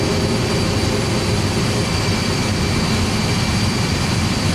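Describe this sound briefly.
Simulated A320 jet engine and airflow noise at takeoff thrust in the cockpit during initial climb.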